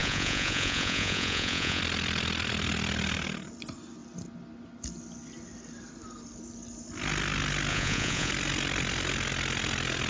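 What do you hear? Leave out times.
Breath blown across a spinning fidget spinner, its arms chopping the air into a whooshing buzz over a low drone that sounds like a stunt plane's engine.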